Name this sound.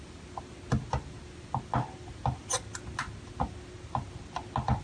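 soldering work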